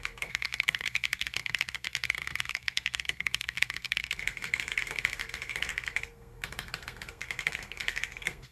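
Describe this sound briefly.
Typing on a FROG MINI mechanical keyboard with full metal keycaps over Geon Clear switches: a fast, dense run of keystroke clacks, broken by a few short pauses.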